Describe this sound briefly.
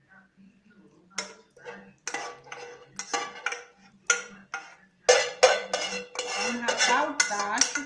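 A utensil scraping and knocking inside a saucepan as sardine sauce is scraped out into a glass baking dish.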